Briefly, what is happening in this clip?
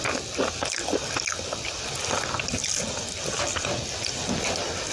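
Close-up chewing of fried fiddlehead fern and rice, with irregular sharp mouth clicks and crunches.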